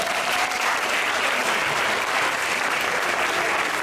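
Audience applauding, a dense steady clapping throughout.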